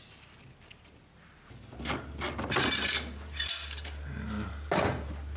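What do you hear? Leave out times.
Wooden boards and hand tools knocking and scraping on a workbench in irregular strokes.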